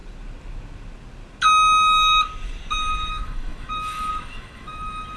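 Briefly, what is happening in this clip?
Rear-loader garbage truck's backup alarm beeping as the truck reverses.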